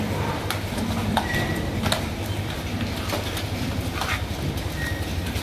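Dairy cows' hooves clopping irregularly on a concrete floor as the herd walks past, over a steady low hum.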